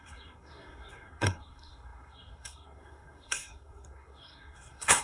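Leather nail-bending wraps being unwound from a freshly bent steel nail, with three sharp clicks about two seconds apart, the last the loudest.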